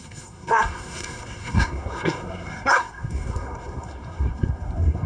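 Poodle barking: three sharp single barks about a second apart.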